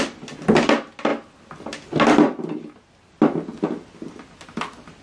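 An optical audio cable being pulled from the back of a TV and handled: a series of knocks, clicks and rustles as the cable and its plug move about. The sound drops out completely for a moment about three seconds in.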